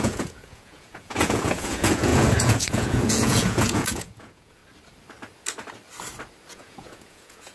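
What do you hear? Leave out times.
CEC Georgian 303D ceiling fan running.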